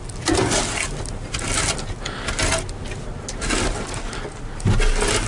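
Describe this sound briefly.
Shovel digging into an earthen floor: irregular scrapes of the blade through soil.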